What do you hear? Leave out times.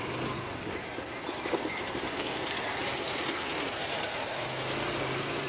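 Motorcycle engine running at low speed over a railway level crossing and a rough road, with road and wind noise.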